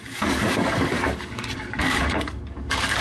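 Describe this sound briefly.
Groceries being unpacked and put away in a kitchen: bags rustling and items set down with irregular knocks and clatter.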